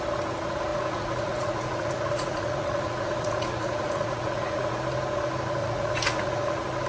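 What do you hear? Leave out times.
Steady hum with several fixed pitches throughout, with scattered light clicks and a faint jangle of a small metal keyring and a plastic remote control being handled.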